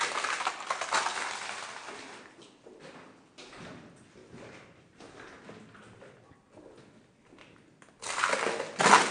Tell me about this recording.
In a completely forgotten tunnel in an underground mine, walking in a very thick layer of calcite. Walking there is breaking calcite and this makes harsh noises.